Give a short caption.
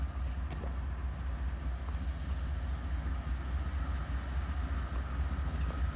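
Union Pacific diesel locomotives approaching slowly at the head of a freight train, a steady low engine rumble that grows slightly louder as they near.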